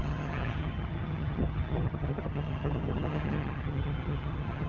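Wind buffeting the microphone and road noise from riding through city traffic, with motorcycle engines around. The rumble is dense and low, broken by short irregular gusts.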